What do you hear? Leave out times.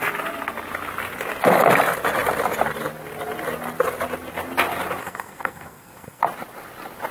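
Hands handling a cardboard box trap among leaves: the cardboard rustles and scrapes.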